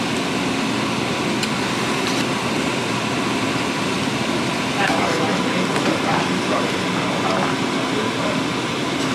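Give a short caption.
Steady office room noise with faint voices in the background, and a few light clicks as a plastic fork works through a foam takeout container.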